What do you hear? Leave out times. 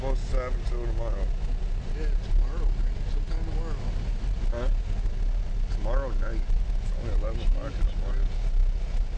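Steady low rumble of a car's engine and tyres heard inside the cabin while driving on a snow-covered road, with indistinct voices now and then.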